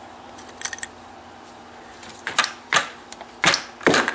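Small metal parts being handled: faint clicks about a second in, then four sharp knocks and clatters in the last two seconds, the last the loudest. The clicks come from a screwdriver working the small jets out of a Kawasaki FC420V engine's carburetor, and the knocks from the aluminium carburetor body being turned over and set down on the bench.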